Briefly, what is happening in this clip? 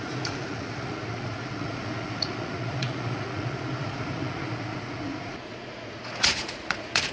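Steady hum and hiss of a kitchen frying setup, with faint crackles from hot oil after falafel have been deep-fried.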